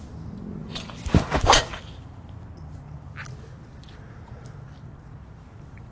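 A full driver swing with a PING G430 Max 10K driver: a short swish of the club coming down, then one sharp, loud crack as the titanium driver head strikes the ball, about one and a half seconds in.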